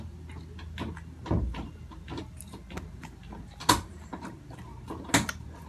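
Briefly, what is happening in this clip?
Scattered light clicks and taps from handling and movement close to the phone.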